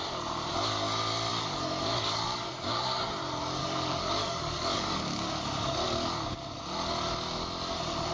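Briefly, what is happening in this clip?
Dirt bike engine running hard along a rough trail, its pitch rising and falling again and again as the throttle is opened and closed, heard close up from the rider's own bike over a steady hiss.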